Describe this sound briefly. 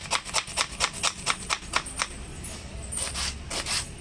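A small serrated knife dicing a red onion on a wooden cutting board.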